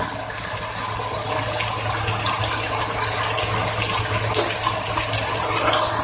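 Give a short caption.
A metal ladle stirring chicken and vegetables in an aluminium pot, knocking and scraping against its sides, while the food sizzles in the hot oil, the hiss swelling in bursts as it is turned over.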